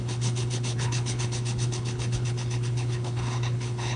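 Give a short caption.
Coloured pencil scratching on paper in rapid back-and-forth shading strokes, over a steady low hum.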